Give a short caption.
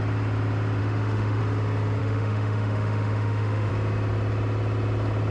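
1998 Bombardier BR-160 snowcat's engine running steadily while the machine pushes snow with its front blade.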